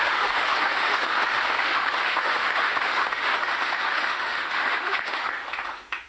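Audience applauding: dense, steady clapping from a seated crowd that tapers off near the end.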